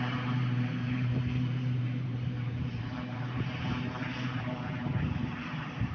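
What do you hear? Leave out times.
Cessna 208 Grand Caravan's PT6A turboprop and propeller giving a steady low drone with a whine above it as the plane taxis along the runway.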